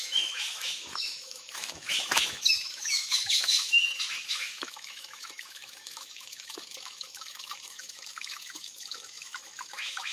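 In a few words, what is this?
footsteps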